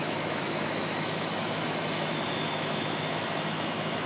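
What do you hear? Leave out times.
Outdoor air-conditioner condensing unit running steadily, its old reciprocating compressor and condenser fan making a steady hum under an even rush of air. The compressor is pumping the system down, drawing the refrigerant into the condenser with the liquid line valve shut.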